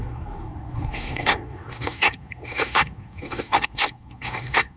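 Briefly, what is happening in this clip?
Soil being sifted on a large iron-framed wire mesh screen with 2 cm openings. A scrape of soil opens it.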